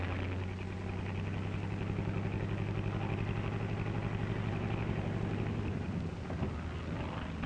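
Propeller aircraft's piston engine running steadily as a low, even drone.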